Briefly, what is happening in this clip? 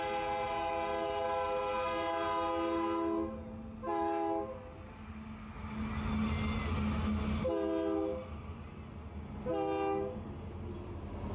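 Union Pacific freight train's diesel locomotive air horn sounding a multi-note chord. It gives one long blast.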